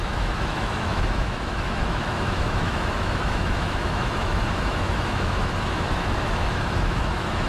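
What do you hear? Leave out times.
Cabin sound of a 1950 DeSoto Deluxe under way: its flathead six engine drones steadily along with road and wind noise.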